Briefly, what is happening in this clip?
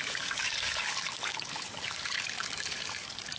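Live freshly caught fish flapping and splashing in shallow water in a plastic tub, water spattering against its sides.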